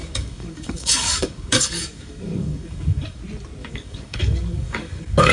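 Metal ladle scraping and clinking against a plate while scooping food, with two louder scrapes a little after a second in. A sudden loud vocal sound breaks in just before the end.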